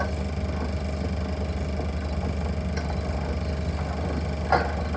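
Super 8 sound film projector running: a steady low hum with a faint whine, and a few faint clicks, the loudest near the end.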